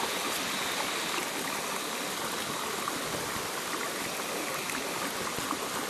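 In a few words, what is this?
stream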